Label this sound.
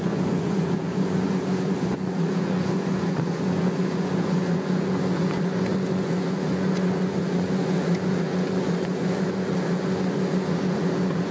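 boat engine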